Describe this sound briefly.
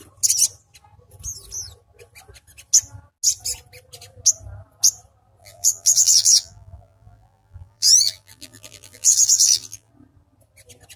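Male olive-backed sunbird singing.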